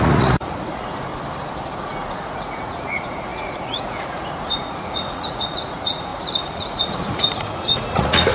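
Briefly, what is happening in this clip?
Small songbirds chirping in long runs of quick, repeated high notes over a quiet outdoor background.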